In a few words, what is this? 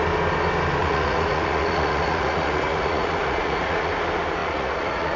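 freight train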